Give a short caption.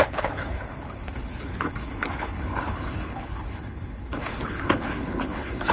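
Hockey sticks and puck clacking on rink ice in irregular sharp knocks, with skate blades scraping the ice between them.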